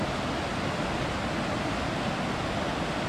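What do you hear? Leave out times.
Mountain river rushing over rocky rapids.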